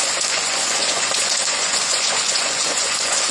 soft rain and gutter
rain soft water dripping gutter
rain, soft, water